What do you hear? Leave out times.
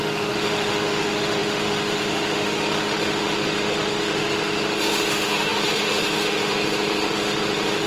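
Log band sawmill running steadily as its blade saws through a log.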